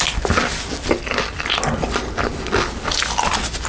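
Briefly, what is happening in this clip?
Close-miked chewing of crispy boneless fried chicken (pa-dak, topped with shredded green onion): a steady run of crunches and bites.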